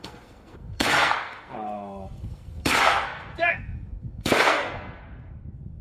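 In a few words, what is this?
rifle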